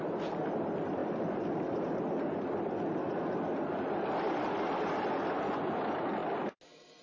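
Chariot race din: galloping horses and rumbling chariot wheels in one loud, dense, steady clatter that cuts off abruptly near the end.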